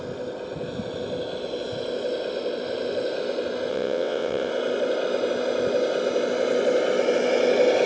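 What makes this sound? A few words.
RC truck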